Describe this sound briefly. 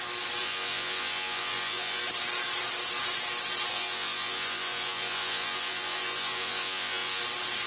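SIDAC-fired solid-state spark gap Tesla coil running: a loud, steady buzzing hiss of discharge with a steady hum underneath.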